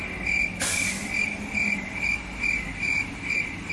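A steady run of short, high, evenly spaced beeps, about three a second, with a brief hiss about a second in, over a low rumble of background traffic.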